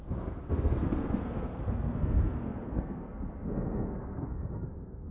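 Thunder rumbling: a fresh peal breaks about half a second in and rolls on, growing duller as its higher crackle fades away.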